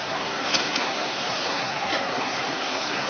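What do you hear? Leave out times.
Steady outdoor background hiss with faint distant voices.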